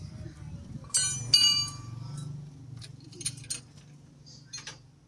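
Metal striking metal: a loud ringing clang about one and a half seconds in, followed by scattered light clicks and taps of hand tools on steel parts.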